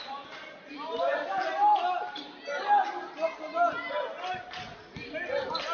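Voices calling and shouting across a sports hall during a basketball game, loudest in the middle, with the ball bouncing on the court floor now and then.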